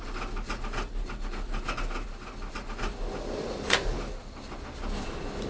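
Inside a moving gondola cabin: a steady low rumble with irregular clacks and rattles, and one sharp knock about three and a half seconds in.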